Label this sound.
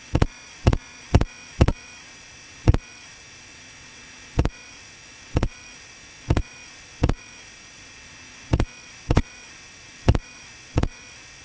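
clicks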